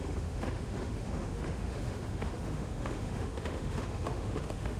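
Footsteps going down stairs at a walking pace, about two steps a second, over a steady low rumble of handling and room noise.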